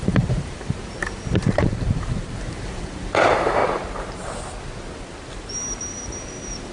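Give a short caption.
Shotgun fired at driven game birds.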